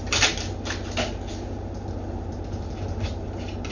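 Plastic wrapper of a baseball card pack crinkling as it is torn open, a few short faint rustles in the first second and a half, then quieter handling with a small click near the end.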